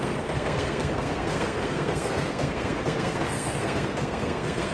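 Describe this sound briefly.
R62 subway cars running past close by on an elevated steel structure: a loud, steady rumble and clatter of wheels over the rail joints.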